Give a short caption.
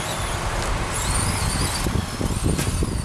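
Several electric radio-controlled short course trucks racing on a dirt track, their motors whining up and down in pitch as they accelerate and brake, over the noise of tyres on dirt.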